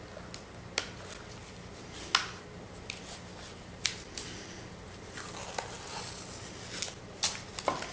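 Blue painter's tape being peeled up and a thin plywood stencil lifted off a painted board: scattered sharp clicks and crackles of tape and wood being handled.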